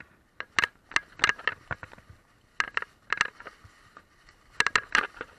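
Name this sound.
mountain bike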